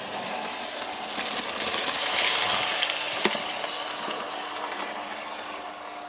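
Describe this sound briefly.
Märklin E19 (37691) model electric locomotive running light on metal M-track, its motor and gears whirring and its wheels rattling over a steady hum.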